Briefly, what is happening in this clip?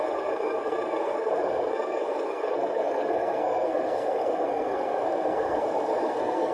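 Radio-controlled 12-wheel dump truck running with a steady mechanical whir while its hydraulic ram tips the gravel-loaded bed.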